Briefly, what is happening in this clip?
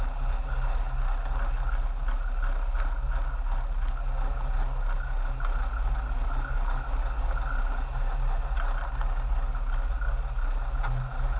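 Sportfishing boat's engines running at a steady drone, with no change in pace.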